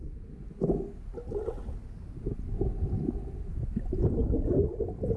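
Underwater sound picked up by a camera submerged in a river: low rumbling water movement with gurgling and a scatter of small clicks.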